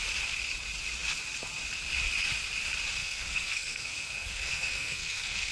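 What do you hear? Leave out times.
Skis sliding over packed snow.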